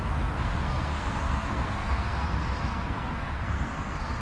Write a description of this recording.
This is a special place I wanted to record, not well known, beetween the road and a residential area. A community of rabbits live there.